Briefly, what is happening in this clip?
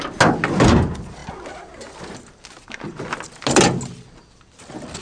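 A door being handled.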